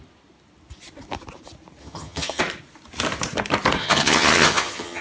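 Plastic shopping bags rustling and crinkling as a hand pulls open a reusable grocery tote and the plastic produce bags inside. It starts faint about a second in and becomes a loud, dense crinkling from about three seconds in.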